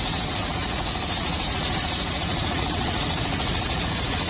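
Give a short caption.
Home-built circular saw bench ripping a coconut-wood log.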